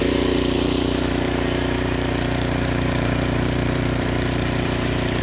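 Craftsman two-stage snowblower's gasoline engine running steadily.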